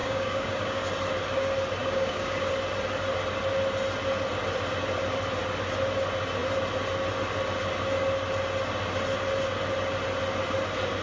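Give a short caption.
Spindle moulder (shaper) running with a steady hum.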